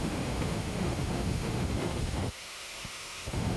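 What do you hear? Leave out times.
An angle grinder with a thin cut-off disc cuts a groove around the metal splined shaft of a washing machine gearbox while the shaft is turned by hand.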